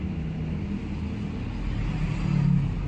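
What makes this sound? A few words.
traffic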